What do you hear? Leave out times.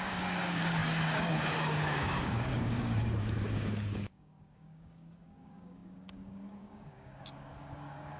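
Rally cars at racing speed. A small hatchback rally car's engine approaches and passes with its note falling.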